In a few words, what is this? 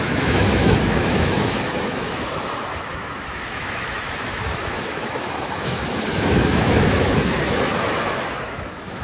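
waves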